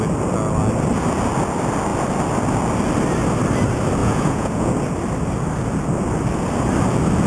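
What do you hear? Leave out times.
Loud, steady rushing noise of a powered paraglider in flight, heard from the pilot's harness, with wind buffeting the camera microphone.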